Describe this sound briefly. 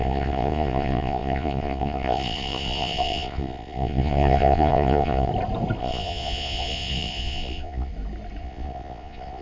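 Scuba diver breathing through a regulator underwater.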